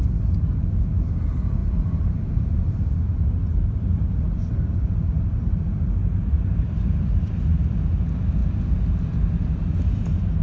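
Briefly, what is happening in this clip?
Steady low rumble inside the cabin of an Airbus A380-800 climbing just after takeoff: its Rolls-Royce Trent 900 engines at takeoff thrust, together with airflow noise.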